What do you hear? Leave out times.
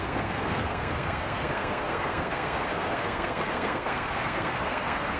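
Wind rushing over the microphone of a camera riding along on a moving bicycle: loud, steady noise with no tones.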